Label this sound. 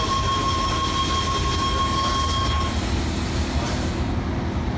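train door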